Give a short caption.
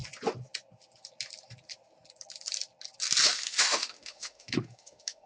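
Plastic wrappers of Panini Select basketball card packs crinkling and tearing open as the packs and cards are handled, in sharp irregular crackles. A faint steady hum sits underneath.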